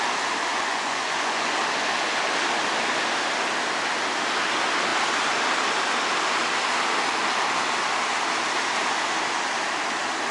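Sea surf washing steadily, an even rushing with no distinct breaks or swells.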